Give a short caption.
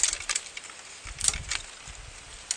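Thin dry branches and twigs cracking and rustling as they are pulled and snapped by hand, in a string of irregular sharp cracks.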